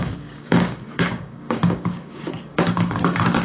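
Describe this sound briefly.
Smartphones and a flip phone set down and shuffled on a tabletop pile.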